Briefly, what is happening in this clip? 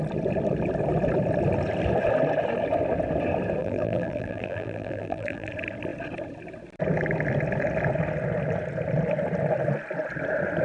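Underwater sound of a swimming pool picked up by a GoPro held beneath the surface.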